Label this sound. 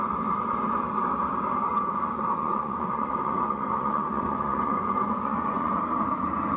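furnace burner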